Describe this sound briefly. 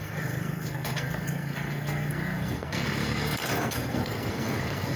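Metal engine parts clicking and clinking as they are handled and fitted into an open motorcycle crankcase.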